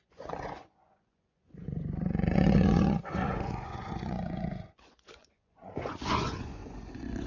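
Tiger roaring: the recorded tiger sound of Google Search's 3D animal tiger, in two long roars, the first about one and a half seconds in and the louder of the two, the second about five and a half seconds in.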